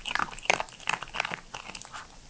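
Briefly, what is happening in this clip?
White Pomeranian crunching dry dog kibble from a plate, close-miked: a quick, irregular run of sharp crunches and chewing.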